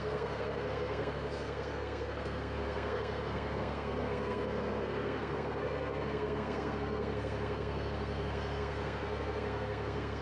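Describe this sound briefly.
Steady, wavering hum of distant traffic and machinery, with faint, short bird chirps scattered through it.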